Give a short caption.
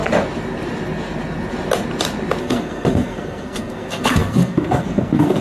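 A cardboard product box being opened by hand.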